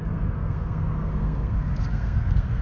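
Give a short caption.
Steady low outdoor rumble.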